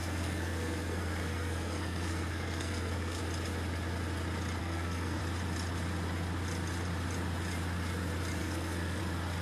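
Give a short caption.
Tractor engine running steadily under load, heard from inside the cab, driving a tractor-mounted four-row cotton stalk shredder through the field: a loud, even low hum with a whirring rush over it and scattered light ticks.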